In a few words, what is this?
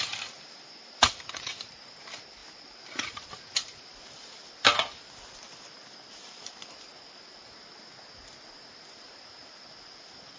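rooster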